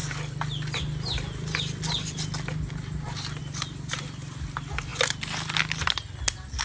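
Knife cutting and scraping water snakes on a wooden chopping block: irregular sharp clicks and crunchy scrapes. A low steady hum runs under it and stops about six seconds in.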